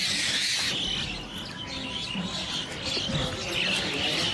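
Small birds chirping faintly and repeatedly, after a brief rustling noise in the first second.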